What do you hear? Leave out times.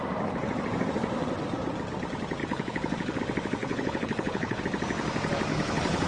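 Roadside motor-vehicle noise.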